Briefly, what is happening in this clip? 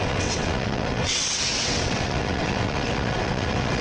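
CSX freight cars rolling past on the rails, a steady rumble of wheels on track.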